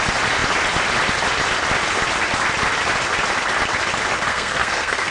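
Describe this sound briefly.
Audience applauding, starting suddenly.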